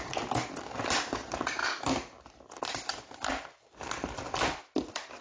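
Thin clear plastic blister packaging crinkling and crackling as it is handled, in an irregular run of quick crackles with a couple of brief lulls.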